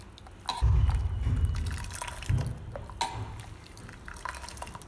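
Metal ladle scooping barley water in a pot and pouring it back, liquid splashing and dripping, with two sharp clinks of the ladle against the pot, about a second in and about three seconds in.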